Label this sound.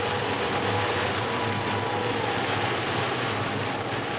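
rain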